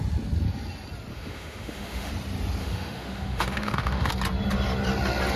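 Low rumble of vehicle engines idling in a stopped traffic jam, with a cluster of sharp clicks about three and a half seconds in and a steadier pitched hum coming up near the end.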